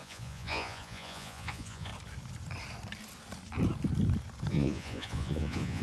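Ice skates scraping and gliding over lake ice, with scattered clicks and scrapes. From about three and a half seconds in, wind buffets the microphone in strong gusts.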